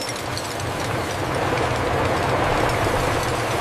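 Steady rumbling noise of a conveyor belt carrying crushed glass cullet, growing slowly a little louder.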